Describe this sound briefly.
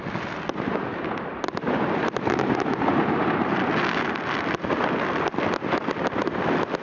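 A fireworks display: a dense, continuous barrage of bangs and crackling shell bursts.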